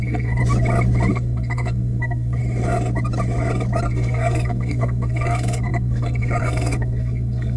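Barn owls shifting on the nest-box floor: faint, irregular scratching and rustling of feet and feathers on the nest debris, with a single sharp tap about a second in, over a steady low hum.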